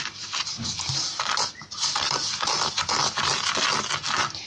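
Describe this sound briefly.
Plastic spoon stirring and scraping kinetic sand mixed with white glue in a plastic bowl.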